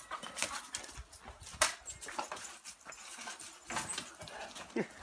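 Irregular crunching, scuffling and knocking of footsteps on dry leaves and twigs as a young Kangal dog runs loose among the poultry and is chased, with a few short calls about four and a half seconds in.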